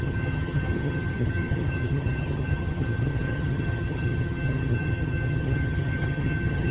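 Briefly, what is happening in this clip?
Freight train hopper cars rolling steadily past with a continuous low rumble of wheels on rail. A steady high-pitched ring sits over it throughout.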